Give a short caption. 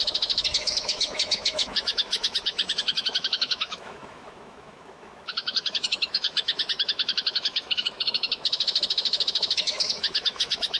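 Eurasian tree sparrows giving rapid, harsh chattering calls, the agitated calls of sparrows fighting, in long runs broken by two short pauses. A faint sound of water lies beneath.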